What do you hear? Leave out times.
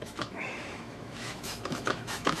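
Hand trigger spray bottle squirting soapy water in a series of short, quick sprays onto an outboard lower unit under air pressure, a soap-bubble leak test.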